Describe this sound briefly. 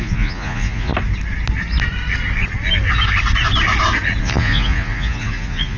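Ducks and geese calling at the water's edge: scattered quacks and honks from mallards and Canada geese, over a steady low rumble.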